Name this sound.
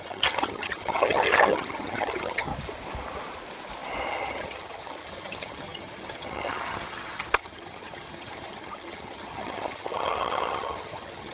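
stream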